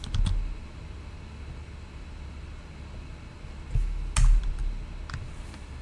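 Computer keyboard and mouse clicks: a few soft clicks near the start, one loud sharp click about four seconds in, and a fainter one about a second later.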